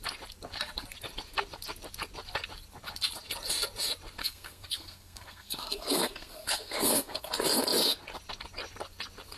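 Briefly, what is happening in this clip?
Close-miked eating of wide noodles in chili oil.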